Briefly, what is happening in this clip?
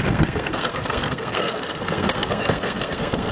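Wheels of a child's Batmobile ride-on kart rolling over gravelly, cracked asphalt: a continuous rumble full of crunching grit.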